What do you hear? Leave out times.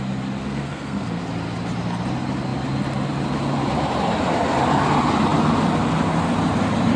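A steam tank locomotive and its coaches approaching along the track.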